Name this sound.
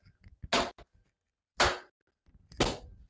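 bicycle frame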